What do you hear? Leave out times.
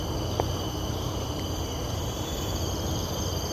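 Rainforest ambience: a steady high-pitched insect drone with a few short, downward-sweeping bird calls, over a low steady rumble.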